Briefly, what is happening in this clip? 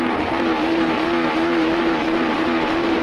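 Bajaj Avenger 160 motorcycle on the move: its single-cylinder engine note wavers slightly over a loud rush of wind and road noise.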